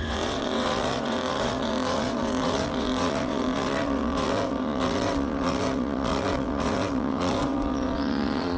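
Dodge Challenger's engine held at high revs in a burnout, its rear tyres spinning. The pitch holds nearly level with a slight waver, and irregular sharp crackles run through it, until it drops away near the end.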